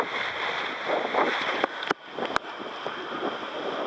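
Water rushing and splashing through an enclosed water-slide tube as a rider slides down it, with wind buffeting the microphone. Two brief knocks come a little past halfway.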